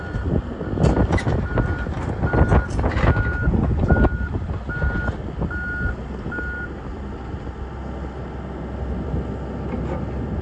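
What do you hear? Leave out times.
Komatsu PC78US-6 excavator's diesel engine running under hydraulic load.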